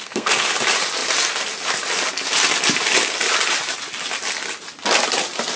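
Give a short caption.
Brown paper bag being crushed and balled up by hand: a continuous crinkling rustle.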